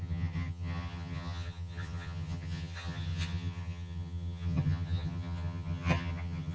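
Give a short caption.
Water sloshing and splashing as a hooked sea bass is drawn to the surface and scooped into a landing net. Under it runs a steady low rumble.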